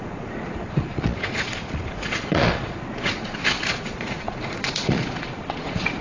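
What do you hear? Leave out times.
A Bengal kitten's paws tapping and thumping on a wooden floor as it pounces and leaps at a feather wand toy: scattered soft knocks.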